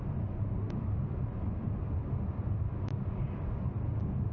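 Steady low rumble of a car driving at highway speed, tyre and engine noise heard inside the cabin, with a few faint clicks.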